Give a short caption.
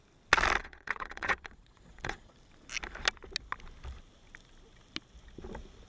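Diving gear being handled underwater against the camera: a string of sharp clicks, knocks and short scrapes.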